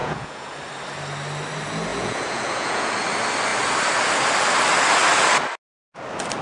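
A white-noise riser: a hiss that swells steadily louder for about five seconds, then cuts off suddenly into half a second of dead silence.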